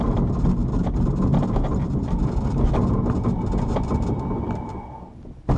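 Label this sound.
glider landing roll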